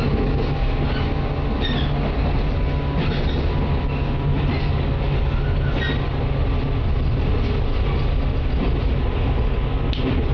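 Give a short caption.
Passenger train running, heard from inside the car: a loud, steady low rumble of wheels on rail.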